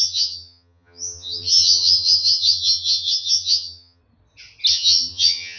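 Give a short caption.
Cucak cungkok, a leafbird, singing.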